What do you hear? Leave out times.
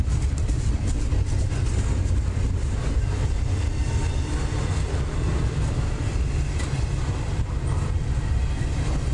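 Double-stack intermodal freight train rolling past at close range: steel wheels of the loaded well cars running on the rails in a steady, mostly low rumble with some clatter.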